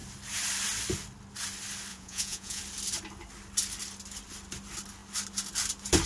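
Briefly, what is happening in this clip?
Plastic bag rustling and crinkling in irregular bursts.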